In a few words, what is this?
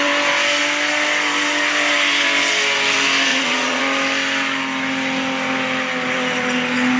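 burnout car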